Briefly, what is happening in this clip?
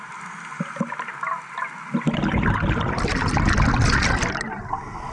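Scuba diver breathing through a regulator underwater: a quiet hiss with a few clicks.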